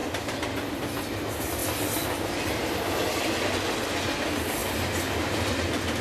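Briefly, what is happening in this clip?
Double-stack container well cars of a freight train rolling past close by at about 50 mph: a continuous rumble and rattle of steel wheels on rail with a running clickety-clack of wheels over the track.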